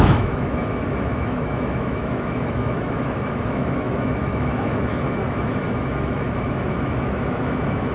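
R160B subway train running, heard from inside the car: a steady rumble of wheels on rail with a faint steady whine, and one sharp bang a little under half a second in.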